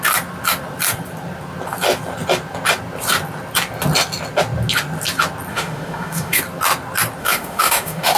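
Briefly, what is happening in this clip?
Close-miked crunching of crispy snack sticks, honey twist snacks (kkul kkwabaegi) and Cheetos, being bitten and chewed.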